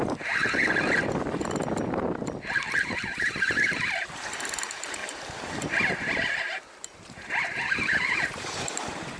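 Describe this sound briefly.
A spinning reel's drag giving line to a hooked fish, with repeated bursts of a high buzzing whine.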